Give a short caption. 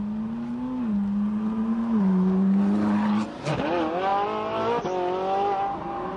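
High-performance car engines accelerating hard on several runs from a standing start, the pitch climbing through each gear and dropping back at every upshift.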